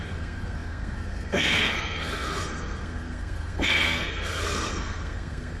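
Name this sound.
breathing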